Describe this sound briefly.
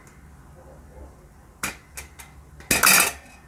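Small pliers clinking and scraping against a metal mini USB desk fan while working at a stubborn screw that won't turn.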